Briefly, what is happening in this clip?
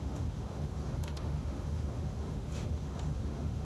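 A fishing boat's engine running with a steady low hum, mixed with wind on the microphone and occasional handling clicks.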